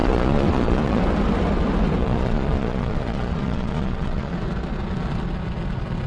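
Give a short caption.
Falcon 9 rocket's nine Merlin first-stage engines during climb-out just after liftoff: a loud, deep rumble that slowly fades as the rocket rises away, its higher hiss dying out first.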